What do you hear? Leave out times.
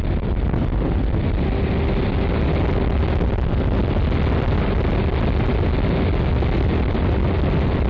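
Loud wind rush buffeting the microphone of a camera on the wing of a Multiplex Blizzard RC plane in fast flight.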